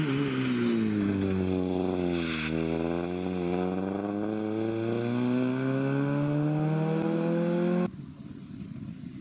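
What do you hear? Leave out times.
Citroen C2 rally car engine revving hard through the gears, its pitch climbing and dropping with each gear change and lift.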